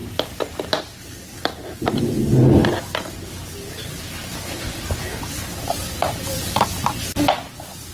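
Small plastic toy figurines being set down and tapped on a wooden tabletop, a scattering of light clicks, with a brief low rumble about two seconds in.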